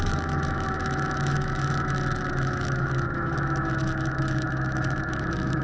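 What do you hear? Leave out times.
Motorcycle engine running steadily while riding through bends, heard from a camera on the bike.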